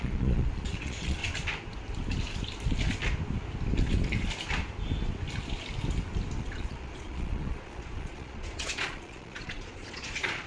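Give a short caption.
A bundle of freshly silver-plated pieces being dipped and swished through buckets of rinse water.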